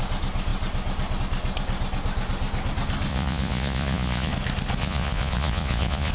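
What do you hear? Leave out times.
Old Volkswagen's air-cooled flat-four engine running steadily after its flooded side was dried out. One cylinder is not firing: the owner suspects something wrong inside that cylinder.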